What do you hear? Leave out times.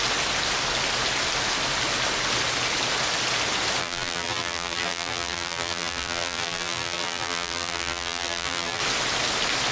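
Heavy rain pouring steadily, a dense even hiss of drops.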